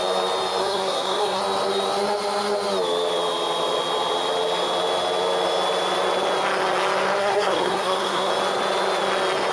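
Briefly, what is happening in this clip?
Multirotor drone's electric motors and propellers buzzing steadily right beside the microphone as the drone hovers and manoeuvres.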